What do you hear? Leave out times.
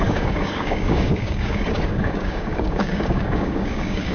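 2020 Specialized Turbo Levo electric mountain bike being ridden over a rough trail: a steady rumble of tyres and wind on the action camera's microphone, with constant small rattles and knocks from the bike.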